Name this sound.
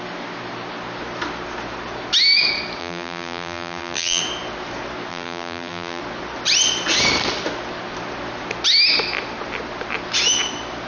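canary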